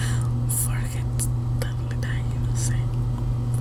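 A woman whispering close to the microphone, in short hissy bursts, over a loud steady low electrical hum.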